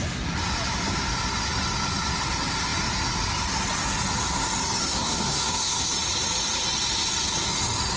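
Steam locomotive hissing steam: a continuous hiss with a faint steady ringing tone in it, swelling louder about four and a half seconds in and easing off near the end.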